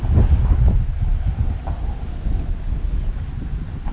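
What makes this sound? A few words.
wind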